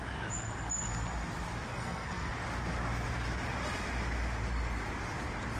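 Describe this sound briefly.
Street traffic noise.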